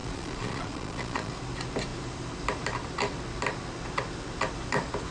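Scattered light clicks of an Allen key and screws being worked in the plastic body shell of a BT TM7 paintball marker, as the main body screws are taken out; the clicks come irregularly and bunch up in the second half.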